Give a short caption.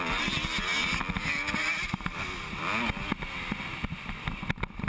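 Motocross bike engine revving hard, its pitch climbing and dropping again and again as the rider works the throttle and shifts gears around the dirt track, with heavy wind noise on the helmet-camera microphone.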